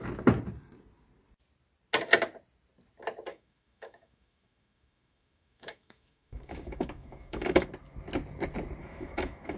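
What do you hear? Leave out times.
Handling knocks and clicks from fitting a plastic car headlight unit and driving in its mounting bolt with a nut driver.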